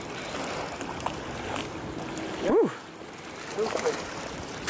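Steady wind and water noise in the open air of a small boat, with a few faint clicks.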